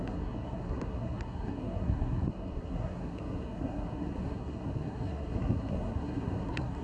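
Wind buffeting the microphone: a low, gusty rumble that swells again near the end, with a few faint clicks.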